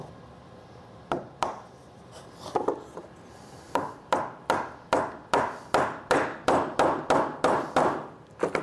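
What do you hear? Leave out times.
A soft-faced mallet knocks wooden loose tenons into tight-fitting, CNC-cut mortises and taps the mating board down onto them. The knocks on wood come in quick runs of several strikes.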